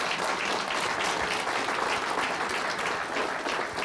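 Audience applauding: dense, steady clapping that begins to ease off near the end.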